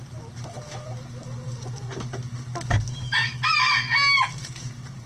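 Chickens clucking softly, then a rooster crows once about three seconds in: a short, high crow in two parts ending on a falling note. A single thump comes just before the crow.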